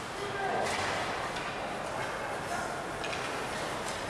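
Ice rink sound during live play: skates and sticks on the ice, with a few faint clicks and distant voices in the background.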